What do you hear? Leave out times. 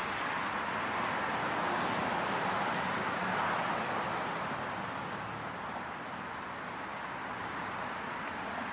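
Road traffic noise.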